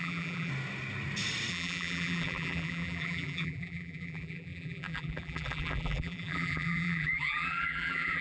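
Roller coaster train starting out of the station, with wind and handling noise on a handheld action camera's microphone. The noise grows louder toward the end, where a high, wavering sound comes in.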